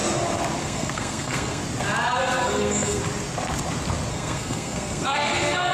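Footsteps of a group of people walking and jogging across a hardwood gymnasium floor, a scatter of soft knocks, with indistinct voices talking, louder near the end.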